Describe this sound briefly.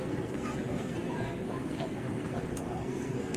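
Steady cabin noise of a jet airliner in cruise heard from a window seat beside the wing-mounted turbofan engine, an even rush with a low steady hum.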